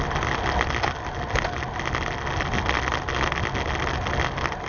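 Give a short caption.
Steady rush of wind buffeting the microphone, with road and tyre noise from a bicycle riding at race speed in a bunch.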